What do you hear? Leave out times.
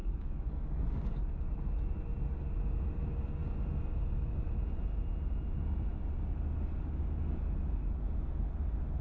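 1991 Toyota Land Cruiser Prado LJ78's 2.4-litre four-cylinder turbo diesel running with road noise at highway speed.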